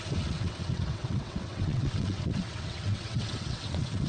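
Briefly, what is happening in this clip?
Hilsa fish steaks frying in hot oil in a steel wok: a steady sizzle with scattered crackles, over an uneven low rumble.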